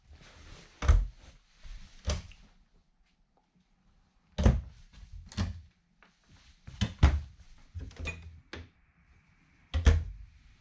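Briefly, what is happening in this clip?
Doors and cabinets inside a travel trailer being opened and shut.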